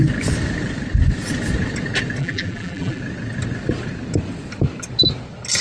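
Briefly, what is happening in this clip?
Irregular sharp clicks and knocks.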